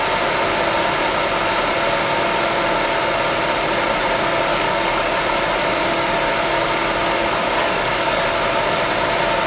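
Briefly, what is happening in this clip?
Titan TFD-12025H12ZP 120 mm PC cooling fan running steadily at 12 volts: an even rush of air with several faint steady tones over it.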